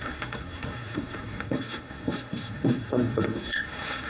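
Dry-erase marker writing on a whiteboard: faint short strokes, a few louder ones in the second half.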